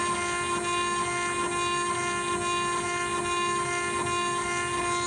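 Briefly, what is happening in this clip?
CNC router spindle running with a steady high whine while its bit carves a relief photo frame into fibreboard, the cutting adding a rough rasp underneath.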